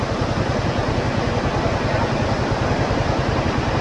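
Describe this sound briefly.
Steady engine and road noise of a car driving along a mountain road, a low rumble with a hiss of tyres and wind over it.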